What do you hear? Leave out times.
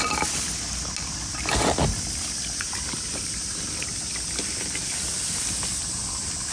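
Rustling and scuffing of rubber boots moving through grass.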